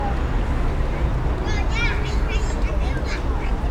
Brno, Lužánky - park ambience
18:31 Brno, Lužánky
(remote microphone: AOM5024/ IQAudio/ RasPi2)
Jihomoravský kraj, Jihovýchod, Česko, August 2021